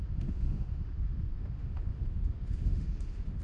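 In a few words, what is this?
wind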